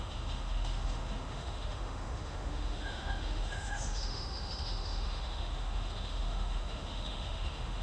small pier, Castle Mill Stream, Oxford, UK - morning ambience, train
on a small pier at Castle Mill Stream, listening to passing-by trains and the ambience of that sunny morning in early spring.
(Sony PCM D50, Primo EM172)